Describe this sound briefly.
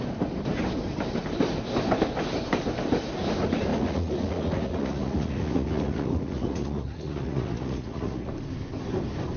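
White Pass & Yukon Route passenger train running, heard from on board: a steady rumble with irregular clicks and clatter of steel wheels over the rails.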